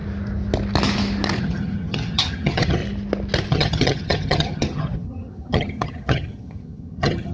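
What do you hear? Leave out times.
Paintball markers firing during a game: sharp, irregular pops, some single and some in quick strings, scattered through the whole stretch.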